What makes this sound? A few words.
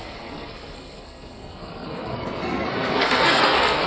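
ocean waves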